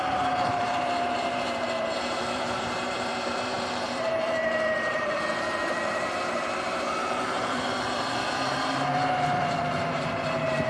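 Sur-Ron electric dirt bike on the move: the electric motor's whine over steady tyre and wind noise. The whine's pitch slides down several times as the bike slows.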